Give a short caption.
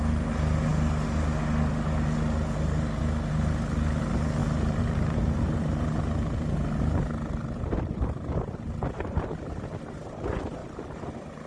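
State police twin-turbine Bell 429 helicopter running on the ground with its rotor turning: a steady turbine whine over an even rotor beat.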